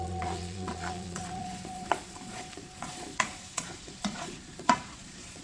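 A spatula stirring cubed zucchini and onion in a stone-coated nonstick wok: irregular knocks and scrapes of the spatula on the pan over a faint sizzle.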